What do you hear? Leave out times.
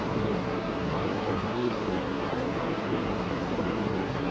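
Barachukki Falls on the Kaveri river in high flow: the loud, steady rush of a large waterfall.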